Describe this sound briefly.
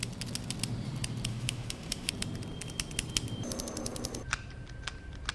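Light, rapid plastic clicks and ticks as a small Kinder Joy Natoons plastic bird figure is handled and its wings and parts are turned and pressed into place. They come in two runs.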